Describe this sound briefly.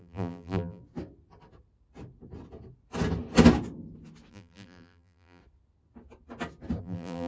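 Steel scuttle panel on a classic Mini being worked into place against the car's bulkhead.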